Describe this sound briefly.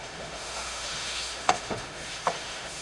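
A wooden spatula stirring shrimp and sausage in a hot skillet, with a steady low sizzle and about ten irregular sharp knocks of the spatula against the metal pan.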